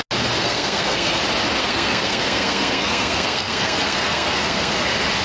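Steady rushing outdoor noise on a police body camera's microphone, with no distinct events; the audio drops out completely for an instant less than half a second in.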